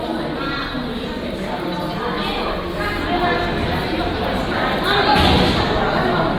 Sanyi Station, Miaoli County - In the station hall
In the station hall, Traffic sound, Many women
Miaoli County, Sanyi Township, 16 February 2017